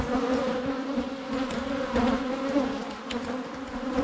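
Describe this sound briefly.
Honeybees buzzing in numbers around an opened hive, a steady hum, with bees flying close past the microphone.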